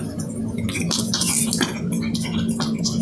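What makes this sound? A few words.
dog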